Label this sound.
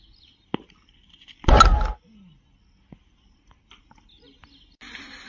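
cricket bat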